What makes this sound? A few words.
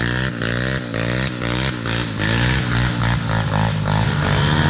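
ATV engine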